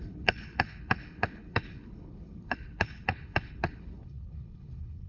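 Hammer blows on the wooden log steps, each a sharp knock with a short ring: six blows at about three a second, a pause of about a second, then five more.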